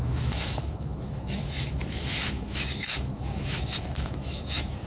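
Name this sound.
digging soil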